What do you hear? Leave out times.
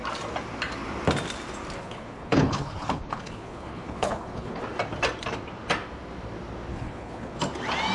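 Welds on 1000-watt HID light transformers breaking with many sharp, loud cracks and knocks, like a gun going off.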